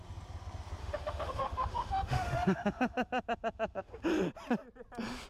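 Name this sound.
motorcycle engine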